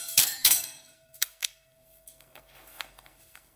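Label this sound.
airsoft pistol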